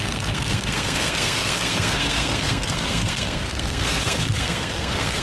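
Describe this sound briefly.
Heavy rain beating on a car's windscreen and roof, heard from inside the car as a dense, steady patter.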